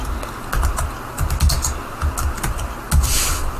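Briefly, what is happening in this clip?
Computer keyboard being typed on.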